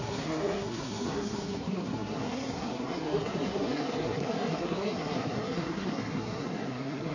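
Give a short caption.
A pack of 360 wingless sprint cars racing on a dirt oval, several V8 engines at once, their notes rising and falling through the turns. There are several louder surges as cars pass close.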